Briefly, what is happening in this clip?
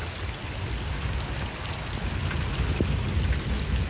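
Steady rain falling on canal water.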